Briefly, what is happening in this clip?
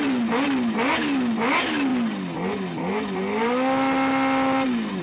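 Supercharged inline-four engine of a Kawasaki Ninja H2R being free-revved while standing still: quick repeated throttle blips.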